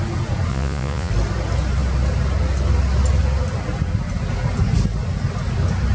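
Excavator engine running with a steady low rumble that grows heavier about one and a half seconds in and again near the end.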